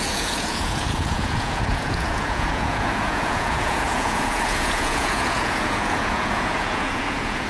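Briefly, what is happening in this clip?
Road traffic on a rain-wet street.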